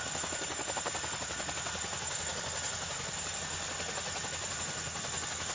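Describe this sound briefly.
CH-47 Chinook tandem-rotor helicopters hovering low for a sling-load lift: steady, loud rotor noise with thudding blades and a steady high turbine whine.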